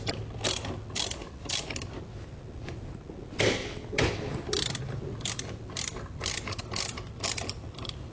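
Hand ratchet with a 12 mm socket and extension clicking in short rasping strokes, about two a second, as a rear brake caliper bolt is loosened and backed out. Two louder, sharper clicks come a little under three and a half seconds in, half a second apart.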